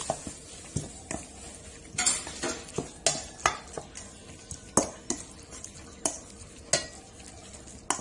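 Metal ladle stirring and scraping in a stainless steel bowl, mixing chopped meat with laab chili powder: irregular clinks and scrapes of metal on metal, with wet mixing between them.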